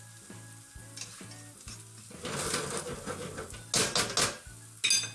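Beaten eggs sizzling in a hot oiled non-stick frying pan as a plastic slotted spatula stirs and spreads them, with a few sharp knocks of the spatula against the pan near the end.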